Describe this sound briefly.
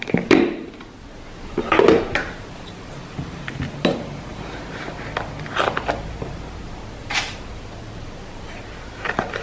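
Kitchen items being handled: a series of plastic clicks and knocks with short scraping and rustling stretches, as a drip coffee maker's filter basket and a clear plastic lidded container are worked by hand.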